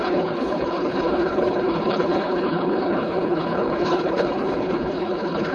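Jeep engine running steadily, an even rumble with no distinct knocks or shots.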